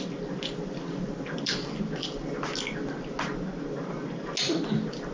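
Close-miked chewing and wet mouth clicks, faint, with a handful of short sharp clicks scattered through it; the sharpest comes about four and a half seconds in.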